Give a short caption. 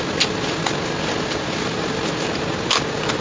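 A few light clicks.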